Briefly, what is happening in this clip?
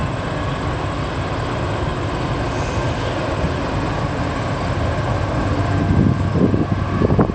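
Diesel locomotives of an approaching freight train: a low, steady rumble that slowly grows louder.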